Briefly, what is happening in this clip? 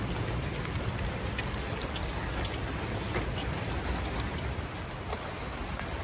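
Rain falling steadily, with individual drops ticking on surfaces.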